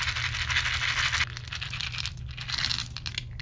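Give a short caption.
Small plastic beads poured from a cup into a glass bowl of clear slime.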